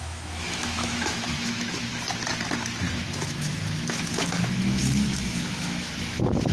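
Small cardboard box and plastic packaging being handled: scattered light crinkles, crackles and clicks as the bagged contents are rummaged through. Near the end a much louder burst of rubbing and knocking close to the microphone.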